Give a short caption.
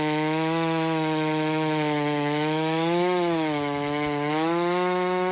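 Stihl MS660 chainsaw's single-cylinder two-stroke engine running at high revs on its test run after a top-end rebuild with new piston rings. It holds a steady high pitch with a few brief dips and wobbles.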